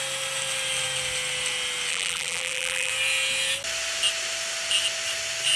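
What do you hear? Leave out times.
Electric angle grinder with an abrasive disc grinding a steel bar. Its motor whine sinks in pitch as the disc bears on the metal and rises when it is eased off, under a gritty grinding noise.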